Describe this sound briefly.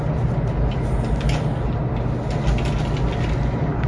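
Light, irregular clicks and scratches as a gopher tortoise is handled, its claws and shell against hands and a paper exam mat, over a steady low room hum.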